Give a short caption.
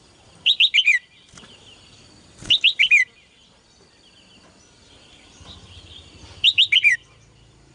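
Red-whiskered bulbul calling.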